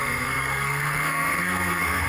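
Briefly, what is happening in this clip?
Arctic Cat M800 snowmobile's two-stroke twin engine running under throttle as the sled moves over snow.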